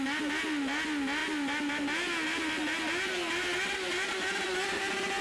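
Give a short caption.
Motorcycle engine revved and held at high revs.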